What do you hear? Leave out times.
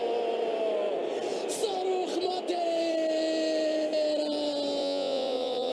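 A football commentator's drawn-out goal cry.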